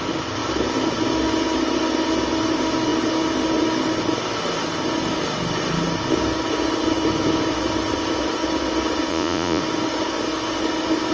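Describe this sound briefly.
FM tuner board's audio through a speaker, tuned to about 74 MHz where it has found a signal.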